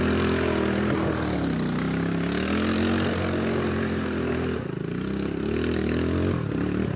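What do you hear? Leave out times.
ATV (four-wheeler) engine revving up and down as it is ridden around the trail, its pitch repeatedly rising and falling with the throttle.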